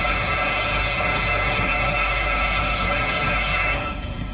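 EME279TD floppy drive motor in a laptop spinning with a steady electric whine, then cutting off abruptly about a second before the end as the drive fails to read the disk. The motor turns but drives nothing, which the owner takes for a missing or perished rubber drive belt.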